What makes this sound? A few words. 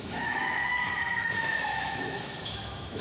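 badminton racket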